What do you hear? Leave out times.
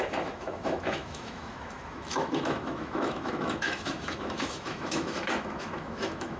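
A small hand socket wrench turns bolts into a snowmobile's plastic seat backrest cover, giving irregular clicks and knocks of the tool and bolts against the plastic.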